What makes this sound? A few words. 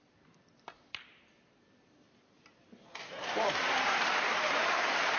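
applause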